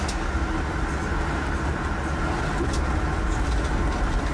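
Busscar Busstar DD double-decker coach on a Scania chassis driving at road speed, heard from the driver's cab: a steady low engine and road rumble. A few brief clicks occur near the start and about three seconds in.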